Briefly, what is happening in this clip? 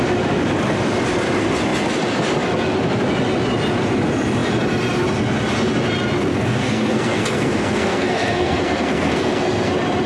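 Double-stack intermodal container train's well cars rolling past at close range: steady, loud noise of steel wheels running on the rails, with no pause or change.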